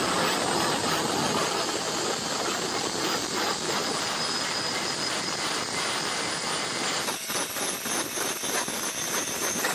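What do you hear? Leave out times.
Angle grinder spinning up.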